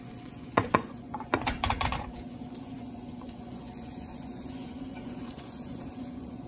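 Tuna croquettes sizzling in a little olive oil in a nonstick frying pan, with a spatula clacking against the pan a few times between about a half and two seconds in.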